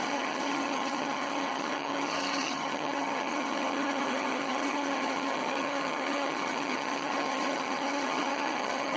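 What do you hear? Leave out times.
Paulimot PM 280 VLP metal lathe, converted to CNC, running steadily: the spindle turns with a hum of several steady tones while a carbide tool cuts a metal bar.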